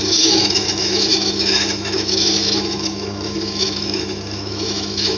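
Tormek grindstone running with a steady motor hum while a steel bowl gouge held in a jig is ground on the stone, giving a grinding hiss that swells and eases as the bevel is worked.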